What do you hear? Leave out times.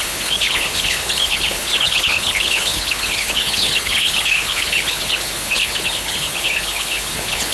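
A dense chorus of small birds chirping continuously, many rapid high chirps overlapping, over a faint steady background hum.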